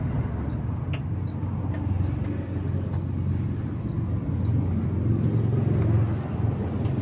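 Heavy truck's diesel engine idling steadily, with short high chirps repeating about twice a second over it.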